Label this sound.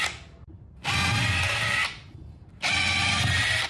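cordless drill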